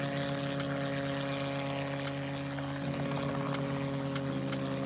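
Supercharged RotorWay A600 helicopter hovering low in ground effect: a steady drone of engine and rotor whose note steps slightly a couple of times as the pilot manoeuvres.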